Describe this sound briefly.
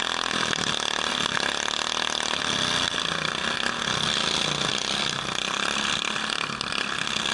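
Riding lawn mower engines running, idling and revving, loud and close from the driver's helmet camera, with constant rattle.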